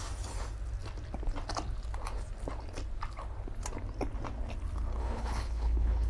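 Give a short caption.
Close-miked eating of spicy black bean noodles: wet chewing and mouth clicks.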